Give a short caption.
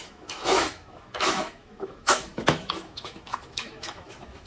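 Eating from a metal bowl: metal chopsticks clicking and tapping against the bowl many times, with a few longer slurps of dumplings and broth.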